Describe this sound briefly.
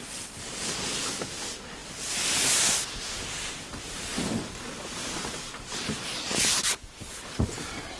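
A person moving about a small room: footsteps and scattered knocks and clicks of things being handled, with a few louder short rushes of noise.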